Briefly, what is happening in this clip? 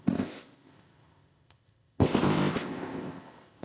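138-shot consumer fireworks cake firing rapid volleys of shots and crackling.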